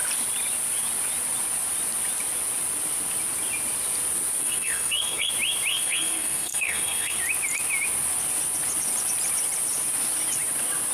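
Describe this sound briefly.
Outdoor lakeside ambience with birds calling.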